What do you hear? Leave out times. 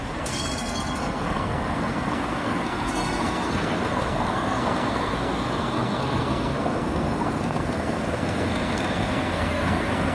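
Trams and road traffic running through a busy city tram junction.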